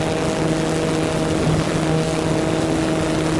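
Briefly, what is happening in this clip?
Motor and spinning propeller of an RC model airplane, heard from a camera mounted on the plane: a steady hum made of a few even tones over a rush of airflow noise.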